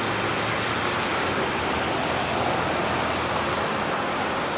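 Four jet engines of a Boeing 747-400 freighter at takeoff power during its takeoff roll, heard as a steady rushing noise.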